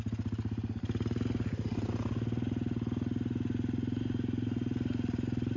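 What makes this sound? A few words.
dirt bike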